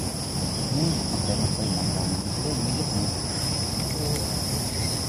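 Insects chirring steadily in the surrounding vegetation: a continuous high-pitched drone held at two constant pitches, unchanging throughout.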